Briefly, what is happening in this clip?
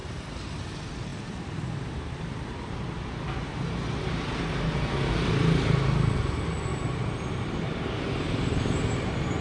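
Street traffic dominated by motorbikes riding past.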